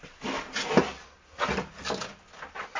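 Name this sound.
trowel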